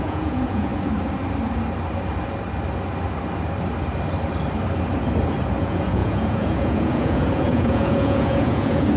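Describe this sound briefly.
JR West 381 series limited express electric train rolling slowly along the platform, with a steady rumble of wheels and running gear that grows a little louder as the cars pass close by.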